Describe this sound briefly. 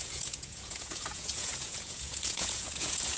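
Knife cutting a Lasia spinosa shoot at its base and pulling it free, with irregular crackles, snaps and rustles of dry leaf litter and stems, over a steady high-pitched hum in the background.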